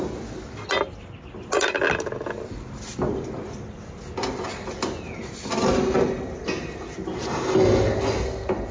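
Metal clinks and rattles of a heat pump condenser's wire fan grille being handled and worked loose. There are two sharp clicks about a half and one and a half seconds in, then scraping rattles later on.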